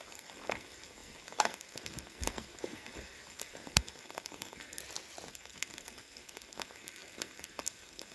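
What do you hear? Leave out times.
Footsteps crunching over dry pine needles, twigs and forest litter.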